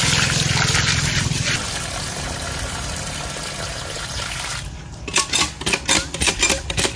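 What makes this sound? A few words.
pouring water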